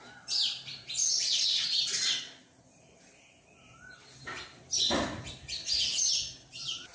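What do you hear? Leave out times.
House sparrows chirping.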